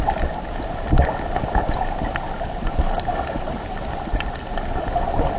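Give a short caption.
Muffled underwater sound picked up through a camera housing.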